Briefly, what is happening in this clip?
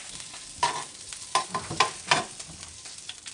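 Sausages sizzling in a frying pan, a steady hiss, with several sharp clicks of metal tongs against the pan as the sausages are handled.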